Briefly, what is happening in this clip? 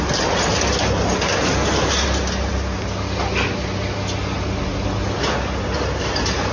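Machinery running with a steady low hum, with scattered light clicks and knocks over it.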